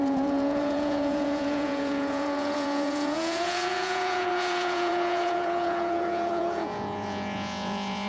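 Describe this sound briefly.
Turbocharged 1.8 L Yamaha four-cylinder racing jet ski engine running hard at speed, its pitch stepping up several times.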